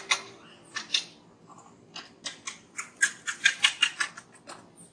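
A series of short, sharp clicks, irregular at first and then quickening into a fast run of about eight clicks just past the middle.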